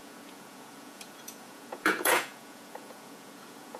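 Steel slip-joint pliers clacking: two sharp metallic clacks about a quarter second apart, about two seconds in, after a few faint ticks.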